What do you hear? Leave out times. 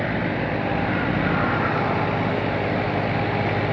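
Tafe 45DI tractor's diesel engine running steadily.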